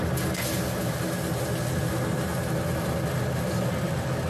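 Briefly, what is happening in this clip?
Egg parotas frying on a flat iron tawa with a steady sizzle and hum.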